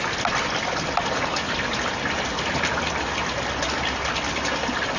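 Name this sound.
hiss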